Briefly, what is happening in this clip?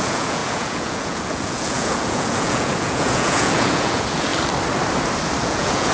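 Small waves washing and splashing against the rocks of a jetty, with wind buffeting the microphone.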